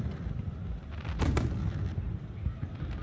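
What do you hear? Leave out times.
Aerial firework shells bursting overhead: about ten sharp bangs, several in quick pairs, each trailing off into a low rolling rumble that fills the gaps between them.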